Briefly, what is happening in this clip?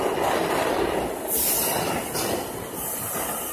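R62A subway train pulling out of the station.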